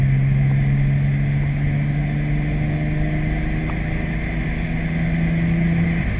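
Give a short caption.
Car engine heard from inside the cabin, accelerating through the gears.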